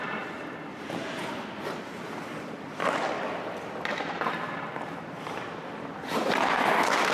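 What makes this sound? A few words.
ice skates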